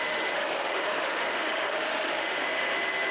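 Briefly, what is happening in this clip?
LL-283 (Q5) robot vacuum cleaner running steadily, its suction fan giving a constant rushing hum with a steady high whine as it cleans a tiled floor.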